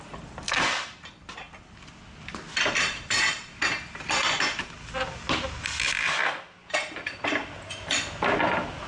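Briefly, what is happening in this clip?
Irregular clattering and knocking of wood and metal, with some clinks, as pallet boards and tools are handled and dropped.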